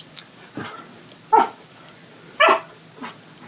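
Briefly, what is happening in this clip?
Two dogs, a husky puppy and a black dog, play-fighting.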